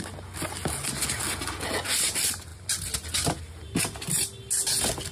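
Cardboard box being handled and opened: flaps and packing scraping and rustling, with irregular light clicks and taps.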